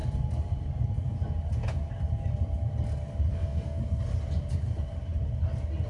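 Yurikamome rubber-tyred automated guideway train running, heard from inside the car: a steady low rumble with a faint steady whine over it, and a single sharp click about one and a half seconds in.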